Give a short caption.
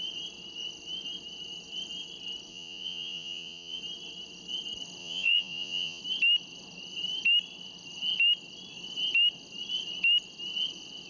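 Chorus of several frog species.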